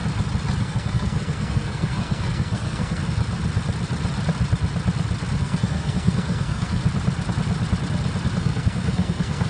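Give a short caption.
Engine of a small two-wheeled walk-behind tractor running steadily under load as it pulls a plough through the soil, a low, fast, even engine note.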